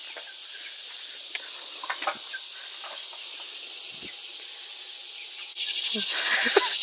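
Steady high-pitched insect chorus, the summer drone of crickets or cicadas, getting louder about five and a half seconds in. A few faint short calls and taps sound through it.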